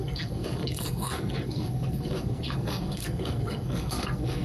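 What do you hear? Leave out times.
Crunching and chewing as a person bites into fried hot Cheetos–crusted seafood, with many short crisp crunches scattered over a low steady hum.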